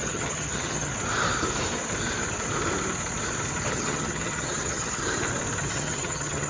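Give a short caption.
A steady, high-pitched chorus of insects trilling continuously, with a couple of faint knocks.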